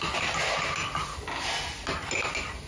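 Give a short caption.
A metal spoon stirring a drink in ceramic mugs, scraping round and clinking against the mug walls several times.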